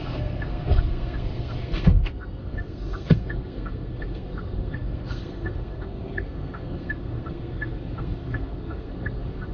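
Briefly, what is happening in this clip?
Car wash sounds heard from inside a waiting car.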